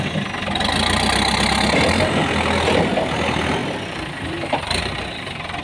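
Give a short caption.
Manitou backhoe loader's diesel engine running while the machine works.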